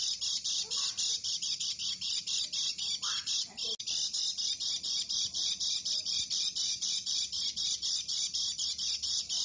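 Kecial kuning, a white-eye, singing in the ngeker style: a continuous rapid chatter of high scratchy notes, about four to five a second, with a brief break about three and a half seconds in.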